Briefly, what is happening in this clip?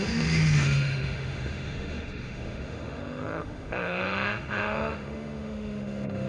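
A motorcycle passes close at speed.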